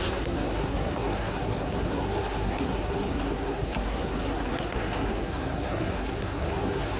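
Shallow river water running steadily, a continuous rushing wash, with a few faint scattered ticks over it.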